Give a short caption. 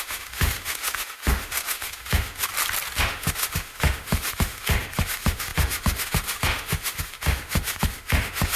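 Percussion keeping a steady quick beat.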